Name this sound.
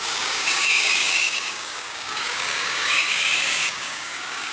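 angle grinder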